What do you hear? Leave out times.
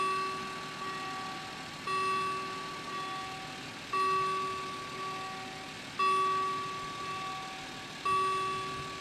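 German level-crossing warning bells striking while the barriers are down.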